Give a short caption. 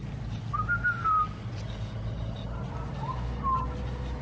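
Two short whistled notes, the first wavering and a little louder.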